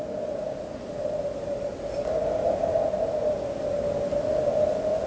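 A steady, noisy drone held at one mid pitch, wavering slightly and slowly growing louder.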